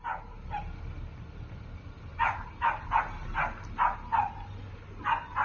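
A dog barking about ten times in short irregular volleys, over the low rumble of a dump truck's diesel engine.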